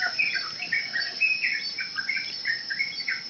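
Birds chirping in the background, short calls repeating every few tenths of a second, over a steady high-pitched whine.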